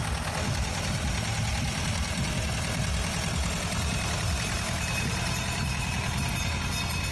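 Old tractor engine running at low speed with a steady low chugging as the tractor drives slowly past close by.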